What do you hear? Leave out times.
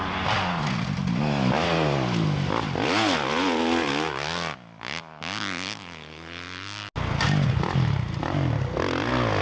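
Motocross dirt bike engines revving up and backing off over and over, rising and falling in pitch as the bikes ride a dirt track.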